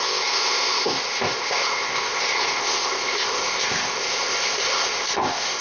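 Orzo pasta, garlic and onion sizzling in butter in a pot as they are sautéed and stirred, with light clicks and scrapes of the stirring utensil against the pot. There is a sharper knock about five seconds in.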